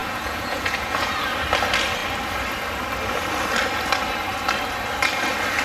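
Ice hockey game in play: a steady rink din with scattered sharp clacks of sticks and puck, about a dozen in all.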